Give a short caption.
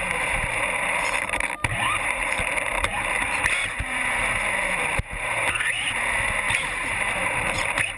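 Onboard sound of an RC buggy's Novak Ballistic 8.5 brushless motor and drivetrain, whining up in pitch again and again as the car accelerates, over a steady rush of road noise.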